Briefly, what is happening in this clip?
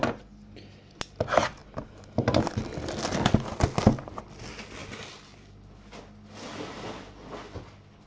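A sealed trading-card box being handled and opened.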